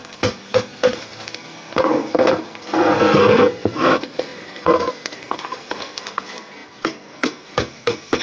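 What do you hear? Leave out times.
Steel chisel chipping at the face of a stone hand mill's millstone, dressing its grinding grooves.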